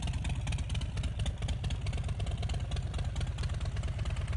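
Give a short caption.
2018 Harley-Davidson Breakout's Milwaukee-Eight V-twin running through a Vance & Hines exhaust: a steady idle.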